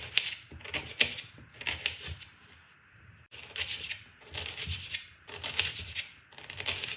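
Knife chopping an onion on a cutting board, in runs of quick strokes with a short pause about halfway through.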